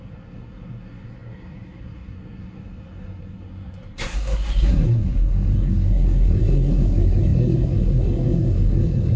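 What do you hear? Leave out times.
Honda Civic Type R (FK2) 2.0-litre turbocharged four-cylinder starting from cold.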